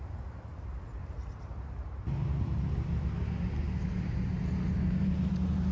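A steady, low engine drone that starts abruptly about two seconds in and holds, over an outdoor background rumble.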